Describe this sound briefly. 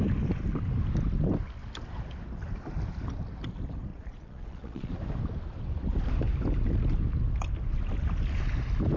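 Wind buffeting the microphone on a sit-on-top fishing kayak at sea, with scattered knocks and clatter from the boat.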